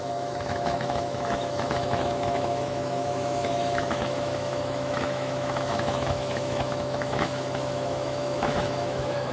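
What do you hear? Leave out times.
Vacuum cleaner running steadily with a whining motor, its hose wand at a pile of hair and bits of coloured paper on carpet.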